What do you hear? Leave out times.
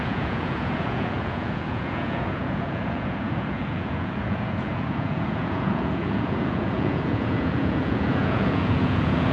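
Steady road traffic noise.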